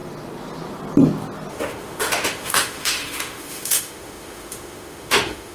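Plastic bottles being handled and set down on a table: a sharp knock about a second in, a run of light clicks and taps, then another knock near the end.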